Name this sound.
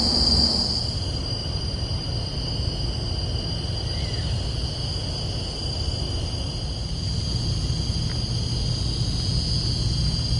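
insects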